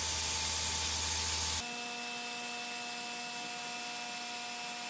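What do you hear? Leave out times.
Three-axis UDM-2216 machining center milling a steel mold component: a loud steady hiss of spray over faint steady tones from the spindle and cutter. The sound changes abruptly a few times between louder and quieter sections, with a low hum in the longest loud stretch.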